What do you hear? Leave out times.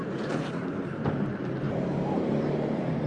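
Street traffic, with a motor vehicle's engine running close by.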